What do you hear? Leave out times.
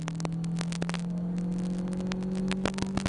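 Ginetta G40 race car's four-cylinder engine heard from inside the cockpit, pulling hard under acceleration.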